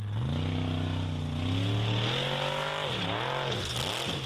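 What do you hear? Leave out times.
Formula offroad competition buggy's engine revving hard.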